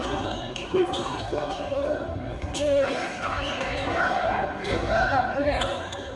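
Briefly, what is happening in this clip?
Indoor basketball game sounds: a basketball bouncing on a hardwood court amid players' and spectators' voices, echoing in a large gymnasium.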